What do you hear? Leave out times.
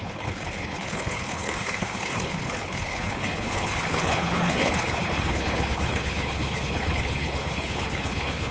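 Isuzu Cubic KC-LV380L bus's V8 diesel engine running while the bus drives, heard from inside the cabin, its note shifting as it pulls.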